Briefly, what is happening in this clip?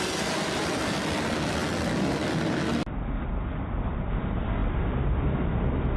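A pack of racing ATVs running at speed, their engines blending into one dense, steady drone.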